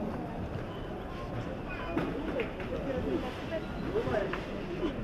Centrum Handlowe Turzyn, Szczecin, Poland
Ambiance inside supermarket.